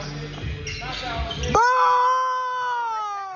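A basketball bouncing on a hardwood gym floor amid players' movement and voices in a large echoing hall; about halfway through, one voice lets out a long drawn-out call that slowly falls in pitch.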